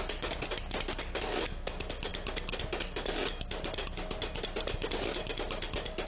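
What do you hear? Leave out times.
Washboard and a pair of spoons played together in a fast, busy rhythm, a dense run of metallic clicks, scrapes and clacks.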